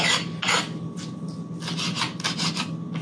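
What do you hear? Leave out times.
Kitchen knife chopping fresh cilantro on a wooden cutting board.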